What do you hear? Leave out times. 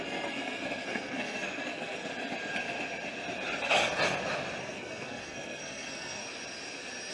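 Freight train tank cars and gondolas rolling past, wheels running over the rails with a steady high squeal.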